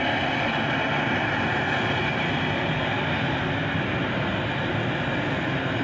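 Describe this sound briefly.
Harrier jump jet's Rolls-Royce Pegasus turbofan running at hover thrust.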